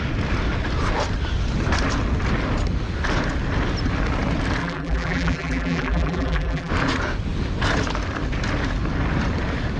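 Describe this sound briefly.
Wind buffeting a helmet-mounted action camera's microphone as a mountain bike rides a dirt trail. Frequent short knocks and rattles come from the bike going over rough ground.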